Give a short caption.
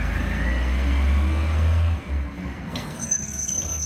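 Peterbilt 320 garbage truck's natural-gas engine revving up and down in several long surges to drive the Amrep automated side loader's hydraulic arm as it dumps a cart, with a few sharp clanks from the arm and cart.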